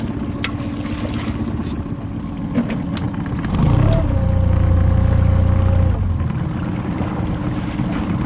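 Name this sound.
outboard motor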